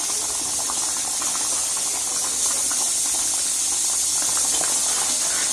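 Fish gravy bubbling faintly as it simmers in a clay pot, a scatter of small irregular pops over a steady high hiss.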